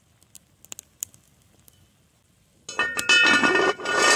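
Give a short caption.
Light metal clicks and a soft hiss.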